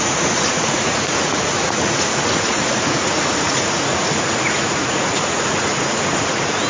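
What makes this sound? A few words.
stream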